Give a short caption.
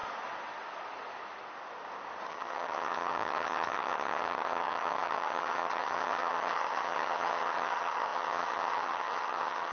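Steady street-noise hiss with no clear single event.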